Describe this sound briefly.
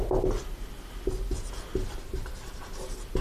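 Marker pen writing on a whiteboard: a string of short, faint strokes and taps as words are written.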